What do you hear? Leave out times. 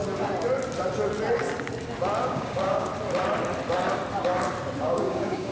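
Hoofbeats of a horse cantering on soft arena sand, with a person talking over them.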